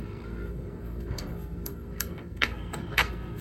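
Light metallic clicks and taps, about half a dozen spread unevenly, as small steel washers and a nut are handled and fitted on a threaded bolt at the ball joint. A faint steady hum runs underneath.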